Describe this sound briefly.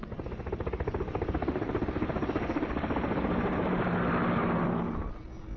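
Helicopter rotor blades chopping rapidly.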